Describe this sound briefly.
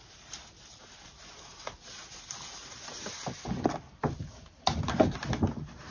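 Large paper shopping bag being handled: its ribbon is untied from the rope handles and the bag and the box inside are shifted.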